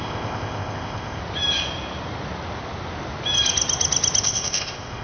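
Bird calls: two short, high calls about two seconds apart, then a rapid rattling series of about ten notes a second lasting about a second and a half.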